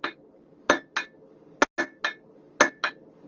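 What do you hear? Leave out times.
Blacksmith's 3-pound German pattern cross peen hammer striking hot S7 tool steel on an anvil.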